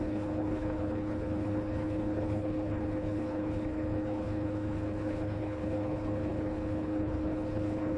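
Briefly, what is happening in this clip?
ARV Super 2 light aircraft's engine and propeller running steadily in flight, heard from inside the cockpit as a loud, even drone with a strong steady hum.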